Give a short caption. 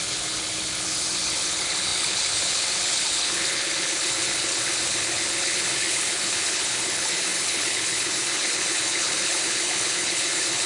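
2x72 belt grinder running steadily, its ceramic belt spinning over a 4-inch contact wheel with a constant hum and hiss.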